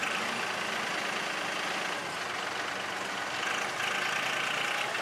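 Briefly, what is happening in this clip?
Massey Ferguson 2607 utility tractor's diesel engine running as the tractor drives with its front loader.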